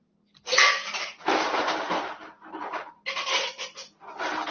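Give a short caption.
Kitchen handling noises.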